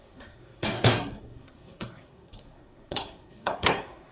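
Hard objects handled on a desk as a blue plastic bowling layout tool is picked up: a few short knocks and clatters, the loudest about half a second in.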